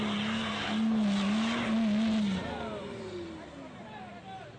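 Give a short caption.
Nissan Patrol's diesel engine revved hard and held near full throttle while it claws up a muddy trench.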